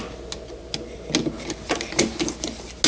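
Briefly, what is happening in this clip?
Hand tools and small metal parts of a Kawasaki F7 motorcycle engine knocking and clicking during disassembly.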